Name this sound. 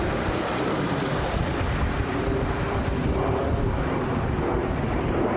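wind, jet airliner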